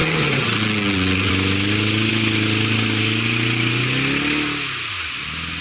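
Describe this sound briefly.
Off-road 4x4's engine revving hard under load.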